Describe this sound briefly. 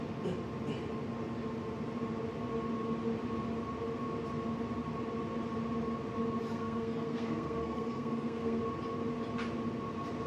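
A steady machine hum with a few faint short clicks.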